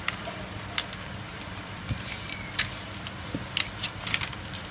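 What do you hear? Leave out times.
A sheet of paper being folded by hand into a paper airplane: irregular crinkles and short crisp clicks as the folds are pressed and creased, over a steady low hum.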